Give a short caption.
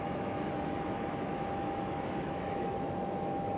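Aluminium holding furnace's firing system running.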